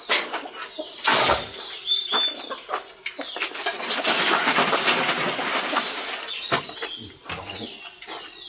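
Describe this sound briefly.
Young chicks peeping in many short, high chirps that fall in pitch.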